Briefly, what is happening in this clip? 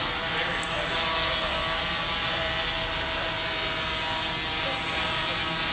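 Quanser Qball quadrotor's propellers running in flight: a steady buzzing hum with many even overtones, sounding muffled with its top end cut off.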